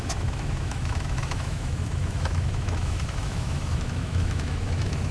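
Steady low rumble of a car's engine and tyres heard from inside the cabin while driving slowly, with a few faint clicks.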